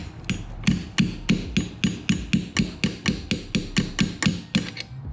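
Light, rapid hammer taps on a steel Allen wrench set against a hydraulic cylinder's gland, metal on metal, about four taps a second, stopping near the end. The tapping works the gland's retaining C-clip down into its groove.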